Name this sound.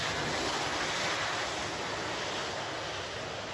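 jet aircraft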